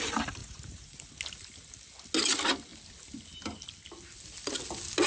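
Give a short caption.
A spoon stirring and scraping food in a cooking pot, in irregular strokes.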